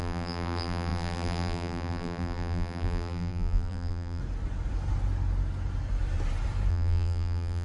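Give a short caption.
Steady low rumble of a car driving, heard from inside the car.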